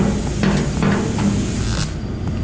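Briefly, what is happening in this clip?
MIG welder plug-welding a steel floor pan: short bursts of welding crackle.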